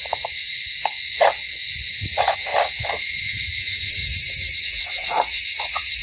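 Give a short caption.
Short metal clicks and taps of steel wire, pliers and a small spanner against steel angle iron as the wire is twisted tight.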